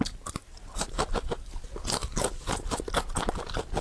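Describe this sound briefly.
A person eating cherry tomatoes and broccoli florets close to a clip-on microphone: biting and chewing, with many crisp crunches in quick succession.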